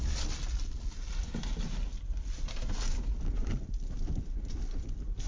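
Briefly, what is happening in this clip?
Footsteps and rustling over dry leaf litter and bare dirt, with irregular light clicks and knocks from handled metal snake tongs.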